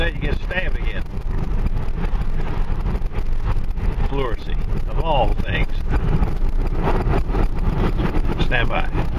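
Car cabin noise while driving: a steady low rumble of engine and tyres on the road, heard from inside the car.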